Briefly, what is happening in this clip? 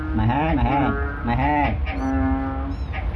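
Domestic mother cat calling with a series of drawn-out, low meows, some held level and some wavering in pitch.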